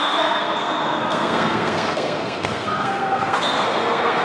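Echoing din of voices and game noise in an indoor basketball gym during a game, with a high steady tone that carries over from the start and fades out about one and a half seconds in.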